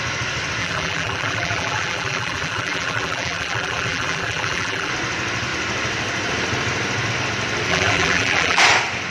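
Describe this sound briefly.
Fuel-injected Honda scooter engine idling steadily.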